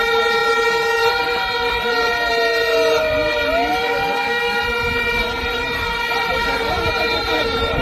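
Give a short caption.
Horns at a street rally, one steady blaring horn tone held throughout.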